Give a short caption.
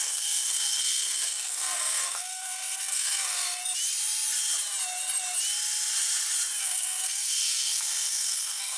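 Power grinder grinding on the steel body metal of a Range Rover Classic's rear wheel well.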